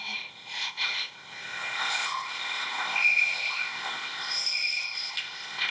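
Film soundtrack played over a lecture hall's speakers: a noisy, busy scene with short high steady tones in the middle and a few sharp clicks near the end.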